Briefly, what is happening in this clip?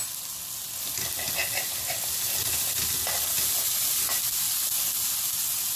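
Onion-tomato masala with ground spices sizzling in oil in a metal kadai while a slotted metal spoon stirs it, scraping and ticking against the pan.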